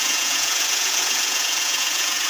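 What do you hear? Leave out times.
Perodua Viva's engine idling steadily, with a steady hiss over it.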